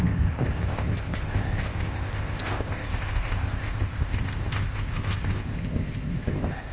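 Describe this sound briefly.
Wind buffeting an action camera's microphone on a mountain-bike descent, over the hiss of knobby tyres on dry, rocky dirt, with frequent sharp clicks and rattles from the bike and loose stones.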